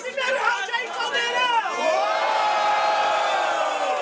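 Battle crowd shouting and chattering over one another, then, about halfway through, a long drawn-out shout held at one pitch, sagging a little.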